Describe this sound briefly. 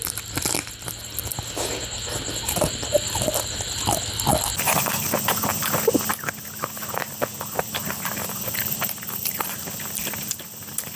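Close-miked wet chewing and lip smacking, many small sharp clicks, from someone eating rice and fish curry by hand.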